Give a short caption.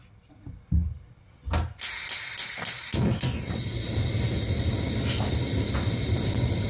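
A gas stove burner being lit. After a couple of soft knocks.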